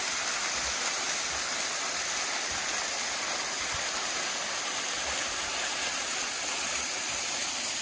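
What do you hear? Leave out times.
Small mountain waterfall cascading over rock.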